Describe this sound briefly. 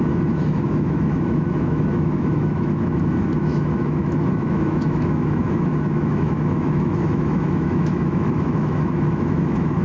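Steady apron noise of a Boeing 787 airliner being pushed back by a towing tractor.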